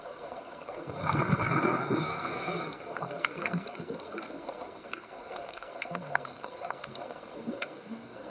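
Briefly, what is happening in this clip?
Scuba diver breathing through a regulator underwater.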